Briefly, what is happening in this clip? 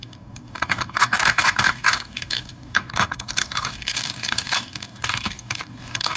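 A bunch of keys jangling while a key turns in the lock of a red plastic fire alarm pull station and its hinged front is opened and handled, with sharp clicks and rattles of the housing.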